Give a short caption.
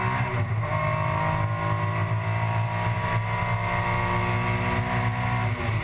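Alfa Romeo 156 GTA race car's 3.2-litre V6 running hard, heard from inside the stripped cockpit.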